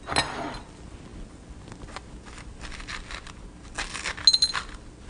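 A spoon scraping seeds and stringy pulp out of a halved raw spaghetti squash in irregular short scrapes, with a couple of light clinks, as of metal on a glass bowl, about two-thirds of the way through.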